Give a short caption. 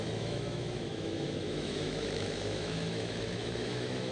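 Small-displacement minibike engine running hard through a race lap, its pitch rising and falling as the throttle opens and closes, with the engines of other minibikes running close by.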